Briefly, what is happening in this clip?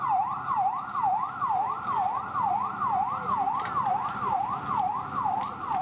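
Police car siren sounding a fast warble.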